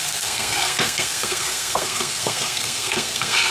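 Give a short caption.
Hot fried meatballs and onions sizzling as they are scraped from a frying pan into a pot of yogurt soup and stirred with a metal spoon.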